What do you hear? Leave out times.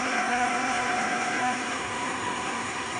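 Metal lathe running, its drive giving a steady whine of several fixed tones, while a turning tool cuts the face of a metal part.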